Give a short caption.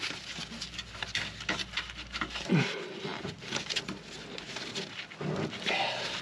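Hand ratchet wrench clicking as it turns a sway bar bushing bracket bolt.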